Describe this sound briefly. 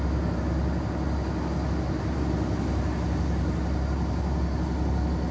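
A boat's engine running with a steady low drone, heard on board, with the wash of its wake churning behind.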